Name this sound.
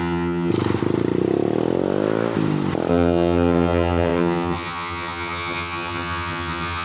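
vehicle engine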